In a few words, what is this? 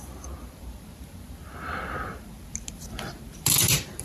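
wrapper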